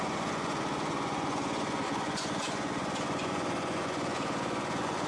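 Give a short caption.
Craftsman riding lawn tractor's engine running steadily.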